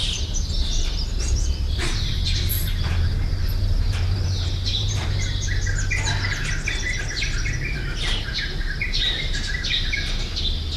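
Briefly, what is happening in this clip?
Many small birds chirping and trilling together in the morning, over a steady low rumble.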